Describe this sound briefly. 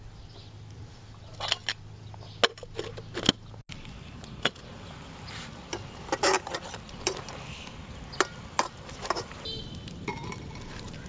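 Scattered clicks and knocks of ingredients and cookware being handled: herbs and ginger dropped into a metal pot, and a clay jar tipped over a bowl. They sit over a steady low hum.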